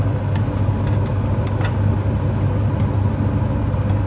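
A steady low hum, like a running motor or fan, with a few faint light clicks scattered through it.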